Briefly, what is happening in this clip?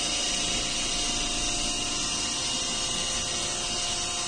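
Steady machinery noise of a ship's pump room: electric motor-driven pumps running, a constant hiss with a few steady hums underneath.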